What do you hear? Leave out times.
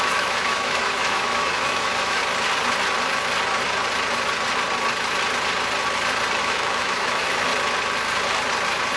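A heavy engine running steadily.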